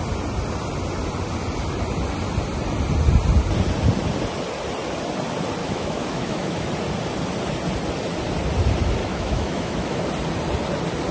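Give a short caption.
Rushing water of a small mountain stream cascading over rocks, a steady hiss of falling water.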